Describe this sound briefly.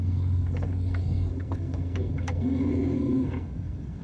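A steady low engine hum.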